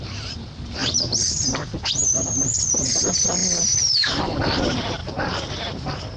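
A few short, high rising squeaks about a second in, then one long, high-pitched, slightly wavering animal call lasting about two seconds that cuts off sharply.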